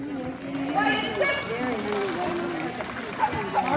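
Indistinct voices of several people talking in the background.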